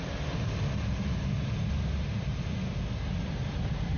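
Steady, loud rush of air inside the canopy of an ASK 21 two-seat glider in flight, a deep rumble with a hiss above it and no engine.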